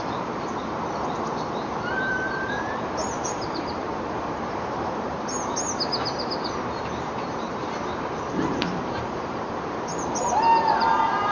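Steady city background hum with small birds chirping in short, high, repeated notes every few seconds. A louder, lower call with several stacked tones sounds about ten and a half seconds in.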